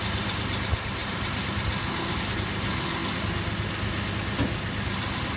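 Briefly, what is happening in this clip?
Heavy truck's diesel engine idling steadily.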